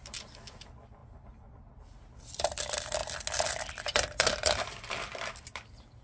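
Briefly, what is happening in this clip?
Tumbled agate and carnelian stones and small white media pellets dropped by hand into a rock-tumbler barrel, clicking and clattering against each other and the barrel in several bursts.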